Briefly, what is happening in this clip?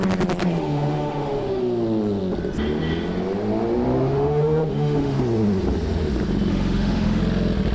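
BMW S1000RR's inline-four engine.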